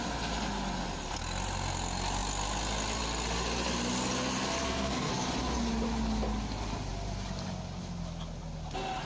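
Mahindra tractor's diesel engine running as it pulls a trailer loaded with soil past close by, loudest about midway through as it goes past.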